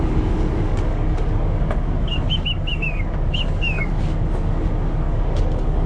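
Kenworth T680's PACCAR diesel engine running with a steady low rumble. About two seconds in comes a quick run of about seven short high chirps, the last ones falling in pitch.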